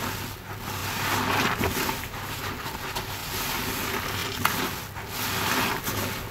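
Soapy sponge, loaded with detergent foam, squeezed and kneaded by a rubber-gloved hand: wet squelching and crackling lather that swells and fades with each squeeze.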